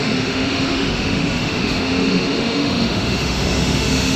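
Steady engine hum and road noise of a moving car, heard from inside the cabin.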